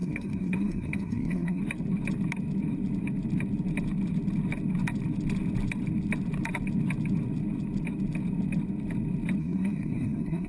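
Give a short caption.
Steady rumble of a dryland mushing rig rolling over wet beach sand, with light rattles and clicks.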